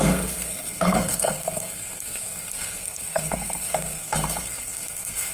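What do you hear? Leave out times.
Vegetable crêpe frying in a non-stick pan with a light sizzle, and a few sharp knocks and scrapes as it is pressed and turned in the pan.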